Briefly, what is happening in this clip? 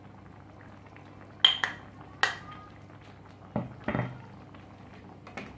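Chicken curry simmering and bubbling quietly in a frying pan.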